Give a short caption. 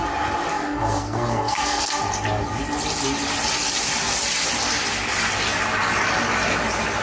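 Water from a garden hose pouring into a plastic tub, a steady splashing fill that starts suddenly.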